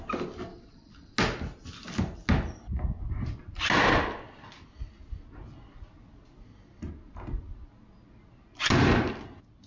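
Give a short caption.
Milwaukee M12 battery cable stapler firing insulated steel staples into a timber board ceiling to fix an electrical cable: a series of sharp clacks and knocks.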